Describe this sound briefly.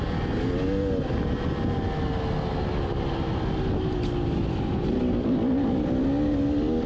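Dirt bike engine under way on a rough trail, its note repeatedly climbing and dropping as the rider works the throttle and shifts, over a steady rushing noise.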